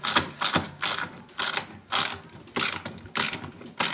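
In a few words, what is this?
ratchet driver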